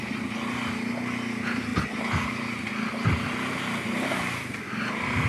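Kawasaki Brute Force 750 ATV's V-twin engine running steadily on a steep rocky uphill trail, with a few sharp knocks midway as it goes over rocks.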